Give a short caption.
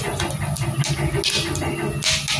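Mustard seeds spluttering in hot oil in a pan.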